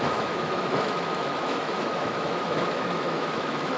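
Steady mechanical hum and hiss with a thin high whine held on one pitch, and a faint click about a second in.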